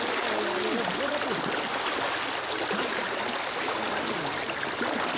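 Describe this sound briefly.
Fast river current rushing steadily.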